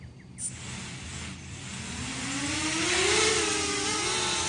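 Electric motors and propellers of a home-built quadcopter spinning up: a whir that starts about half a second in, rises in pitch and loudness over the next few seconds as the throttle is raised, then holds steady.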